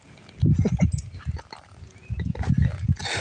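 A man laughing in short pulsed bursts, first about a second in and again about two and a half seconds in.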